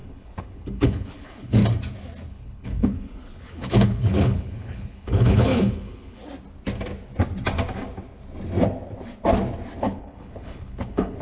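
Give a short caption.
Drain snake cable being worked down a kitchen sink drain line.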